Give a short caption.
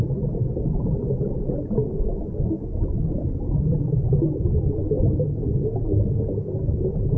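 Scuba breathing heard underwater: the regulator's exhaled bubbles make a steady, crackling, bubbling rumble, with a few brief faint hisses.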